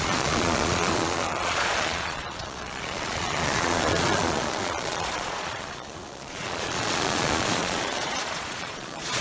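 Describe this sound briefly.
Lake surf breaking and washing over a cobble beach.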